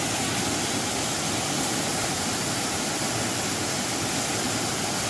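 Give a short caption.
Waterfall rushing steadily: a constant, even hiss of falling water.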